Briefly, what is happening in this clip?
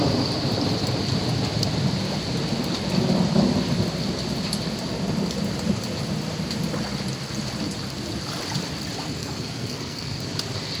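Torrential rain hissing steadily.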